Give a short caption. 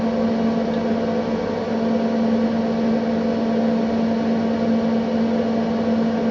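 Steady mains electrical hum from the variac and dimmer circuit feeding two incandescent lamps: a constant low buzz with many overtones, unchanged as the dimmer is turned.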